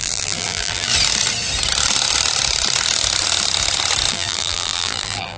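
Battery-powered motor and plastic gears of a toy Road Rippers Polaris RZR buggy whirring steadily, with two short breaks, about one and a half seconds in and just under four and a half seconds in. It stops near the end.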